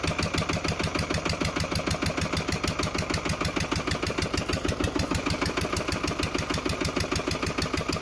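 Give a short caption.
Lister LD1 1.5 hp single-cylinder diesel engine running steadily while driving a Tarpen generator on its first test run, with an even, unchanging beat of firing pulses.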